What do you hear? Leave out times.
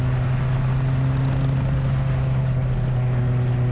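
Motorcycle engine pulling up a mountain road, with wind rush.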